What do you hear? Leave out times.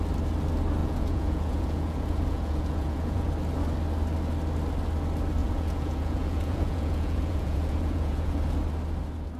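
A car driving at about 60 km/h in rain, heard from inside the cabin with the windows closed. A steady low drone of engine and road runs throughout.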